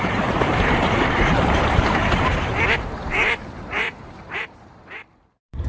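A loud, even rushing noise for about three seconds, then a duck quacking five times, roughly two quacks a second, each fainter than the last.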